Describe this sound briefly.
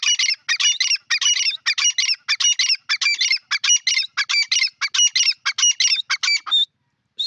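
Grey francolin calling.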